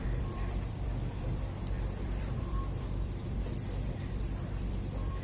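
Knitting needles working yarn: a few faint, scattered ticks over a steady low hum.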